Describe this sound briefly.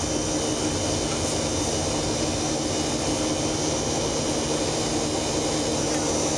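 Steady cabin roar of a Boeing 737-500 in its climb after takeoff, heard from inside the cabin: CFM56-3 jet engines and rushing airflow, with a low hum and a thin high whine.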